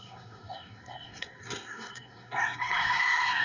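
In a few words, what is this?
rooster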